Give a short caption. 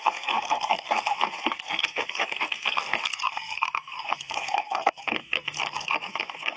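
Close-miked chewing of wet chalk.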